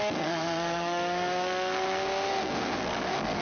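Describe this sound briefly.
Elan NP01 prototype race car's engine at full throttle, heard onboard.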